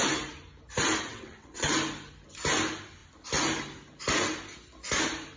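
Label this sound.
wrench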